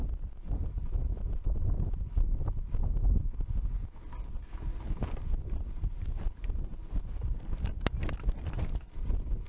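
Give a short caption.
Mountain bike riding a bumpy dirt singletrack: wind buffeting the on-bike camera's microphone over a steady rumble and rattle of tyres and frame.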